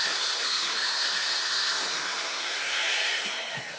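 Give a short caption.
Electric drill with a sanding attachment grinding on a rusty metal battery tray: a continuous abrasive scrubbing over the motor's whine.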